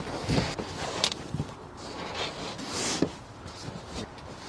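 Rustling and soft thumps of pillows and blankets being handled and pushed onto an overhead van shelf, with a few light knocks and shuffling steps.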